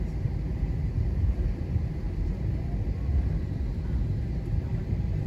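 Airbus A320-200 heard from inside the cabin during its takeoff roll: a steady, deep rumble of the engines and the wheels on the runway.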